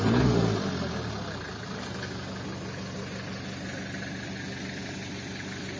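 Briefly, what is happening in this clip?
Off-road UAZ engine revving in uneven bursts, rising and falling.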